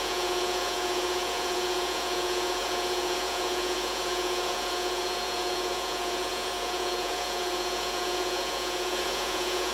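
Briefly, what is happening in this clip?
DeWalt benchtop thickness planer running with a steady high motor whine.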